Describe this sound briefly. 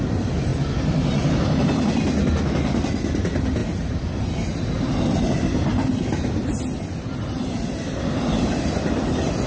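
Double-stack intermodal freight train passing close by at speed: a steady noise of container well cars' steel wheels running over the rails.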